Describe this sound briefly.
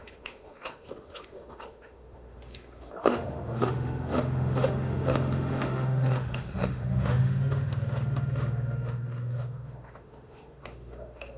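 Close-miked eating sounds: fingers pinching rice and chewing with the mouth closed, with small wet clicks and smacks.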